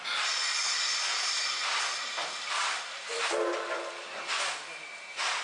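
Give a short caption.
C11 steam tank locomotive moving slowly under steam.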